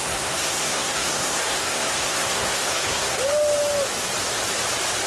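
Small waterfall pouring steadily onto rocks and onto a man standing beneath it, an even rushing of falling water. About three and a half seconds in, a short held voice call rises over the rush.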